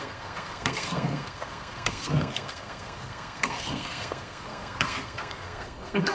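A metal spoon or spatula stirring and scraping food around a steel wok, with about six scraping strokes roughly a second apart over a light sizzle.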